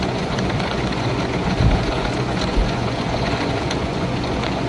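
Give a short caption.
Steady rain in a thunderstorm, an even hiss with a few sharp ticks.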